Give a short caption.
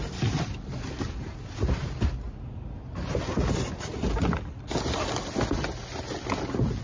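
Rummaging through a dumpster.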